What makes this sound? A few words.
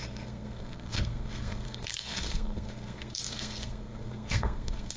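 slime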